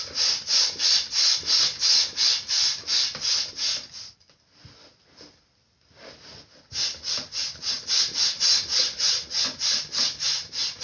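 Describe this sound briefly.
Hand balloon pump inflating a large latex balloon.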